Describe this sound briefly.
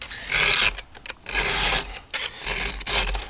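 A round chainsaw file rasping back and forth across a cutter tooth of a 3/8-pitch chain on a Stihl MS661, in repeated strokes.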